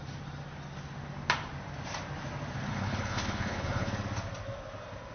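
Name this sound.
motor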